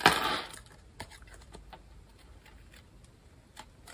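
Mostly near silence. Scissors cut through cardstock: a short soft snip just after the start, then a few faint clicks.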